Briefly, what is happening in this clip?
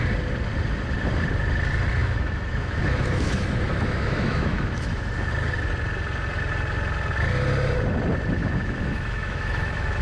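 BMW F800GS motorcycle's parallel-twin engine running steadily while the bike is ridden.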